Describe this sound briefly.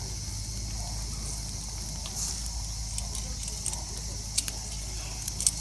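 Steady high-pitched drone of insects.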